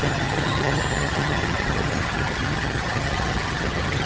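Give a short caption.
Busy city street traffic: a steady wash of road noise from passing cars and trucks with a low engine rumble underneath.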